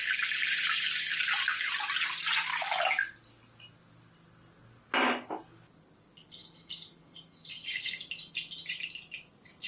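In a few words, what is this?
pouring water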